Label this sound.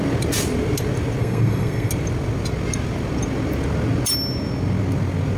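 hand tools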